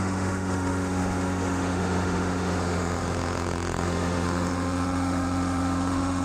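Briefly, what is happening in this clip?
Kuba Cross motorcycle engine held at steady high revs, as for a rear-tyre burnout.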